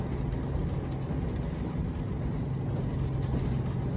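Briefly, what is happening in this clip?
Diesel railcar running, heard from inside the car: a steady low engine drone over track rumble.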